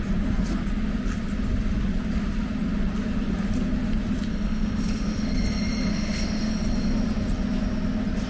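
Parked electric commuter train humming steadily at the platform, with a faint high whine of a few tones about halfway through.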